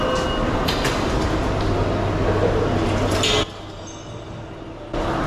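Station concourse ambience: a steady hubbub and rumble with a few sharp clicks and a short beep, dropping much quieter for about a second and a half around three and a half seconds in.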